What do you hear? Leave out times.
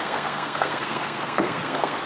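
Motorboat under way.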